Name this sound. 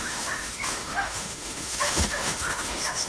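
dog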